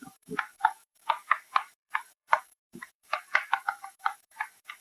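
Chalk on a blackboard while writing: a string of faint, irregular ticks and taps, about a dozen, as the stick strikes and scrapes across the board.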